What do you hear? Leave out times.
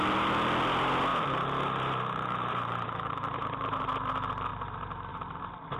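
Suzuki SV650S's V-twin engine accelerating through the gears, its pitch climbing in steps with each shift, over heavy wind rush.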